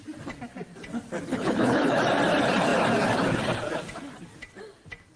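Studio audience laughing, a swell that builds and fades over about three seconds, with a faint ticking about twice a second before and after it.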